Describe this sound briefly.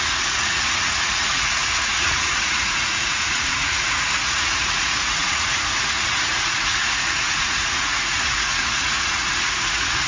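Sliced chicken, bell peppers and onion sizzling steadily in a hot wok.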